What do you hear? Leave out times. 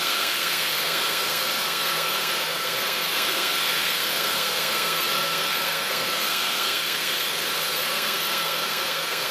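Dyson V12 Detect Slim cordless stick vacuum running: a steady rush of air with a high motor whine.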